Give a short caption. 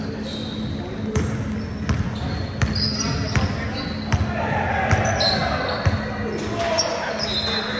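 Live indoor basketball play in a gym: a basketball bouncing on the hardwood court, sneakers squeaking in short high chirps, and players' voices calling out, with a steady low hum underneath.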